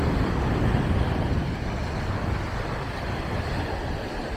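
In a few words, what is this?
wind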